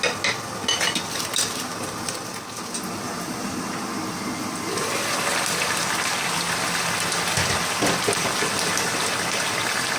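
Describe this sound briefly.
Chicken curry bubbling and sizzling in a non-stick wok.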